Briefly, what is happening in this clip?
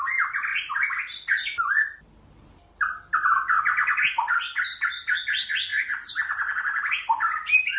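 White-rumped shama singing: a long, varied run of quickly changing whistled phrases and chattering notes, broken by short pauses.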